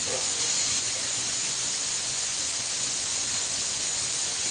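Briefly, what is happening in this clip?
Steady high-pitched drone of an insect chorus, unchanging throughout.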